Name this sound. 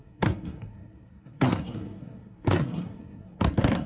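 fireworks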